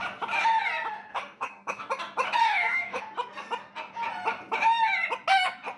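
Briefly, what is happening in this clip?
Chickens clucking: a quick string of short clucks.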